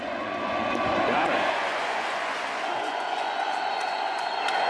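Large ballpark crowd cheering, swelling about half a second in and holding steady as a ground ball is fielded for an out.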